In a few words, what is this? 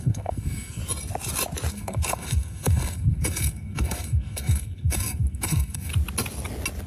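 clinking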